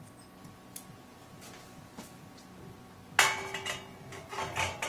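Schlumpf drive unit knocking against the steel bicycle frame's bottom bracket shell as it is fitted: a sharp metallic clank with a short ring about three and a half seconds in, then a second, softer knock near the end, amid quiet handling.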